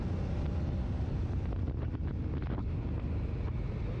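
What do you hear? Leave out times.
Motorcycle engine running under way, its pitch rising and falling several times with the throttle, under heavy wind rush on the handlebar-mounted microphone.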